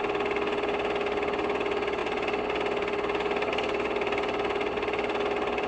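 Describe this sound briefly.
16 mm film projector running: a steady mechanical whir with a constant pitched tone and a fast, even flutter beneath it, unchanging throughout.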